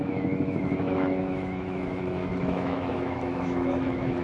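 A steady engine-like drone with a fainter high tone above it that wavers up and down regularly.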